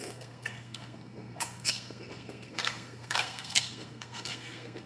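Close-up eating sounds from a mukbang: a string of short, sharp mouth smacks and clicks while chewing, the loudest between about one and a half and four seconds in, over a low steady hum.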